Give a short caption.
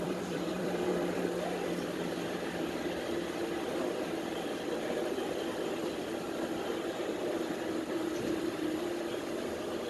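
Streetcar running on its rails, heard from inside the car.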